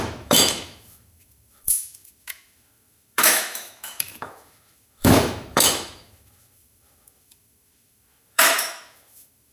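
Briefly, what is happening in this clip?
Hammer blows on scrap copper.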